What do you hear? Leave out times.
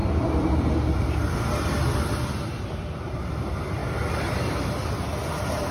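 D19E diesel-electric locomotive approaching and passing close by, its engine running with a steady low hum.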